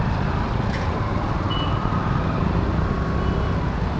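Road traffic in a jam: engines of surrounding motorcycles and scooters running as a steady low rumble, with two short, faint high beeps.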